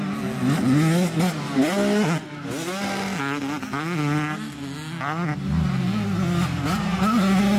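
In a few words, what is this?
dirt bike engine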